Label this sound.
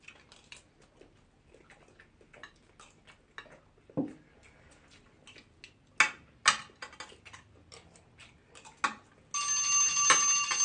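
timer alarm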